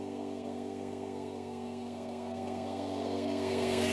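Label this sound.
lawn mower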